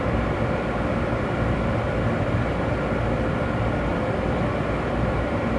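Electric local train running, heard inside the passenger cabin: a steady rumble with a faint even hum.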